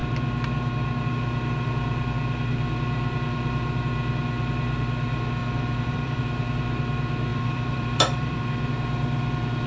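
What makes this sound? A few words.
milling machine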